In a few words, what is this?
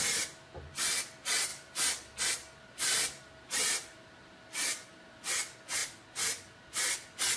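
spray can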